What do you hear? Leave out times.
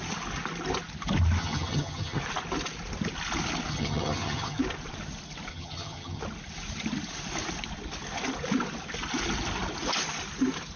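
Scattered knocks and rustles from handling the camera.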